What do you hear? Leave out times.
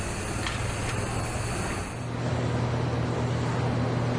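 Steady low machinery hum in a factory hall.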